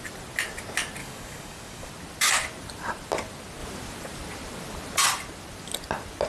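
Two short hissing spritzes from a plastic pump spray bottle, a few seconds apart, with scattered sharp clicks and taps around them.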